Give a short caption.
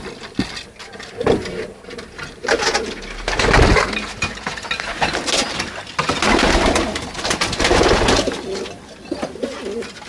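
Racing pigeons cooing in a loft, a near-continuous run of low, throaty cooing, with a few louder noisy bursts breaking through.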